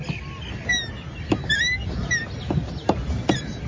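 Geese calling over the lake in a series of short honks, with a low steady churn of water and several sharp knocks.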